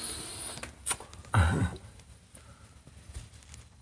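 Handling noise of a handheld phone recording: a breathy rustle for under a second, a sharp click, then a brief low murmur-like voice sound, followed by faint scattered clicks.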